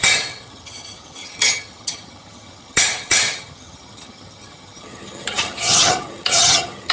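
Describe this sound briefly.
Hammer blows on the steel pivot rivet of forged fireplace tongs lying on an anvil: a few single blows.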